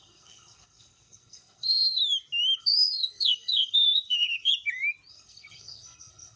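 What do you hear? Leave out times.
Oriental magpie-robin singing.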